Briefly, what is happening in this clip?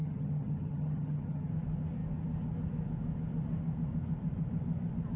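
Steady low drone of road and engine noise heard from inside a moving car's cabin.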